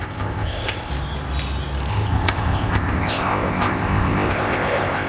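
Sunbirds moving about a wire cage: scattered light clicks and taps over a steady low hum, with a quick run of short high-pitched sounds near the end.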